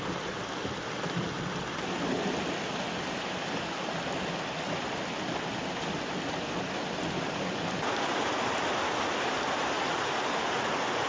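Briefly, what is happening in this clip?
Steady hiss of heavy rain and floodwater running through a street.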